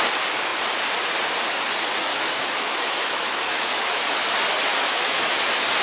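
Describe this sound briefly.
Mountain waterfall in full flood after rain.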